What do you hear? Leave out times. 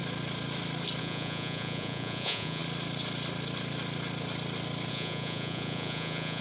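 Gravely 5640's 12 hp Kohler engine running steadily under load as its stump-grinder wheel chews into a tree stump, with a handful of sharp knocks scattered through.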